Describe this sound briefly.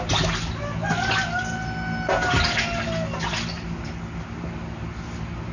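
Aluminium pots and flan moulds being handled on a kitchen counter.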